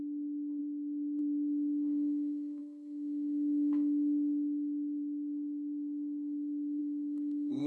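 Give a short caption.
Quartz crystal singing bowl sounded by rubbing its rim with a wooden wand.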